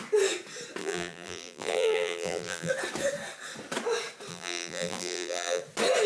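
A man laughing, broken by a few sharp thuds of boxing-glove punches.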